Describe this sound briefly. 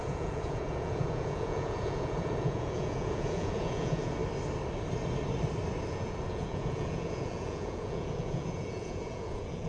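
Double-decker InterCity passenger train rumbling across a steel truss railway bridge.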